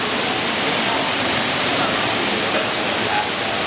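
Man-made indoor waterfall, a sheet of water pouring into a shallow pool: a steady, very loud rush of falling water.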